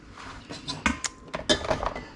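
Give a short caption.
Kitchen clatter: a run of short clinks and knocks from bowls and utensils being handled.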